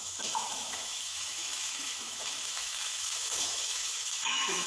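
Chopped okra sizzling in a hot pan of fried spices as it is tipped in and stirred with a wooden spatula, with a louder burst of sizzling and stirring about four and a half seconds in.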